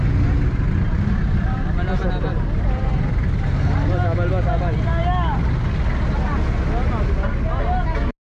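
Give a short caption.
Busy city street traffic: road vehicles running with a steady low rumble.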